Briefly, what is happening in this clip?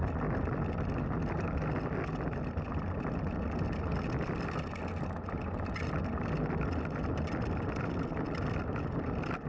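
Blokart land yacht rolling over rough asphalt: a steady rumble from its small wheels and frame, with wind buffeting the microphone.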